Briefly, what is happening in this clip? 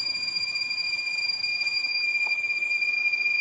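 Iliminator 1750 W inverter's low-battery alarm screaming as one continuous high-pitched tone. It is warning that it is about to shut down as the battery bank sags to 10.6 volts under the heater's load.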